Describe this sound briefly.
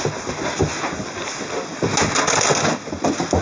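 A rough collie puppy and a Norwegian elkhound playing together: scuffling.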